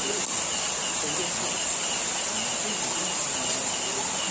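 A single sharp crack of a badminton racket striking a shuttlecock about half a second in. Under it runs a steady high insect drone with faint, evenly repeated cricket chirps.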